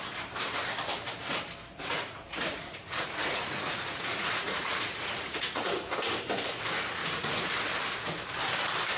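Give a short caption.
Irregular rustling and crackling, the sound of something being handled close by, with a few sharper crackles scattered through.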